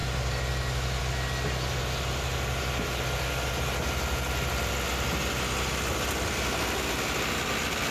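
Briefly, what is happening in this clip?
Self-propelled track maintenance machines running past on the rails.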